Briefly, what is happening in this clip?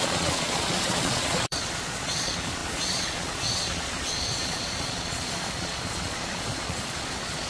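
Stream water flowing in a steady rush.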